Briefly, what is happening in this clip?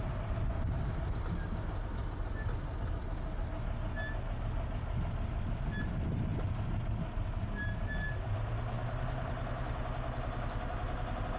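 Engine of an open safari game-drive vehicle running steadily as it drives slowly along a dirt track, a continuous low rumble with a steady hum over it.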